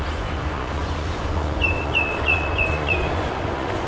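A bird calls a quick series of five short notes, each slurring downward, about two seconds in, over a steady low rumble.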